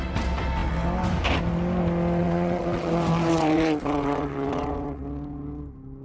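Classic rally car, a Citroën DS, running hard on a gravel stage as it passes and pulls away, its engine note shifting and a few sharp crackles early on. The sound fades away over the last couple of seconds.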